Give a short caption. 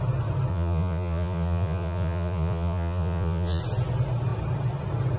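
Fire engine running with a steady low drone.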